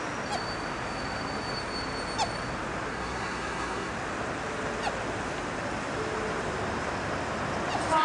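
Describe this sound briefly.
Steady outdoor background noise with a few faint chirps.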